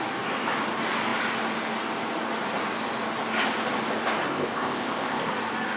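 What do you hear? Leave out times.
Steady factory-floor machinery noise: a constant hum with a low steady tone under it, and a few faint clicks or knocks scattered through it.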